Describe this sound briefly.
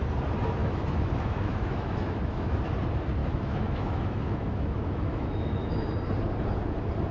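Freight train of tank cars rolling past: a steady rumble of wheels on rail.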